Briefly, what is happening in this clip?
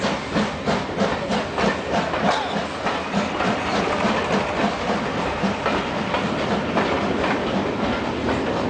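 Passenger coaches of a steam-hauled train rolling past, their wheels clattering in a rapid run of clicks over the rail joints.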